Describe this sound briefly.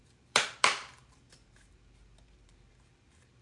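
Tarot cards being handled and shuffled.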